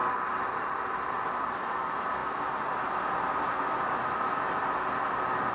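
Countertop blender running steadily, its motor blending cut fruit and water into a smoothie.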